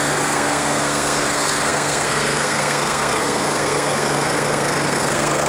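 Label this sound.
helicopter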